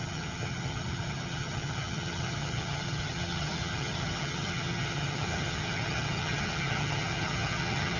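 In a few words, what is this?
machine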